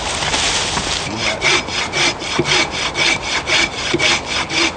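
Hand saw cutting into a log, in quick, even back-and-forth strokes that start about a second in.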